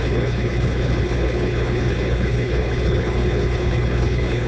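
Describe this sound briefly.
Steady hum and hiss of reef aquarium pumps running, with a few fixed tones and no change in level.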